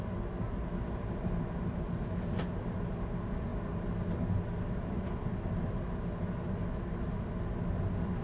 Guanshan Township, Taitung County - In train carriage
In train carriage, To Guanshan Station
Zoom H2n MS+ XY